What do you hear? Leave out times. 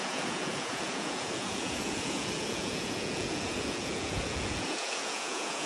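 Steady rushing wind noise.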